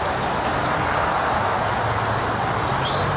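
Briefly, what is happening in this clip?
Woodland at dusk: small birds give many short, high chips throughout, with a few rising calls, over a steady hiss.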